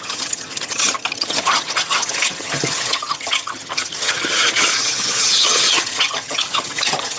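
Biting and chewing crispy sauced fried chicken, its coating crunching in many sharp crackles. Disposable plastic gloves crinkle as the piece is pulled apart by hand, densest about halfway through.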